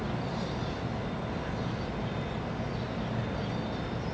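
Distant R142 subway train approaching on the elevated steel structure: a steady low rumble.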